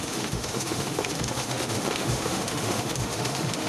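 Heavy rain mixed with small hail hitting the car's roof and windshield, heard from inside the car as a dense, steady spatter of many small impacts.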